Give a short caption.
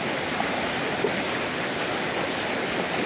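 Steady rush of a shallow river running over stones.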